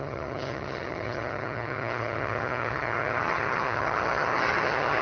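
Caravelle X4500 diesel railcar approaching under power: engine drone and wheels rolling on the rails, growing steadily louder.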